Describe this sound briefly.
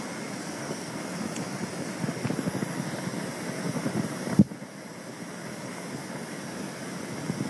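Low, steady rumbling noise of a boat under way, heard from on board, with wind buffeting the microphone.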